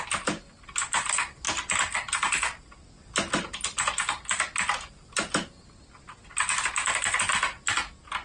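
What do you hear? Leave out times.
Fast typing on a Leobog K21 mechanical keyboard with clicky blue switches: dense runs of sharp keystroke clicks broken by short pauses.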